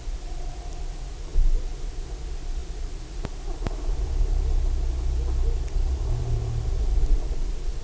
Turmantas, Lithuania, WWI fortification
WWI German fortification. Almost destroyed by time and people. I placed small microphones in dome ventilation hole...just atmosphere from inside.